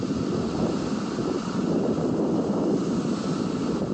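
Wind buffeting the microphone over the steady rush of rough sea breaking against a rocky shore.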